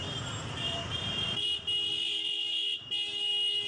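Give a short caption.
Heavy city street traffic in a jam: engines running under repeated vehicle horn honks.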